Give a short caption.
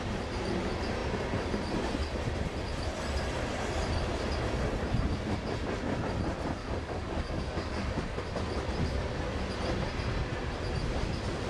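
Loaded coal cars of a freight train rolling past at close range: a steady rumble of steel wheels on rail with a continual run of clicks as the wheels cross the rail joints.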